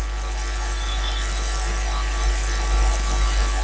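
Low steady electrical hum, mains hum from the recording setup, with a few faint low thumps.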